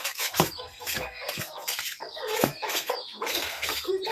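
Chickens clucking in short, scattered calls, mixed with a few sharp clicks.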